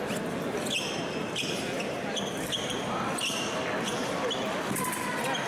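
Fencers' shoes squeaking sharply on the piste during footwork, in repeated short chirps, over a steady crowd murmur in a large hall.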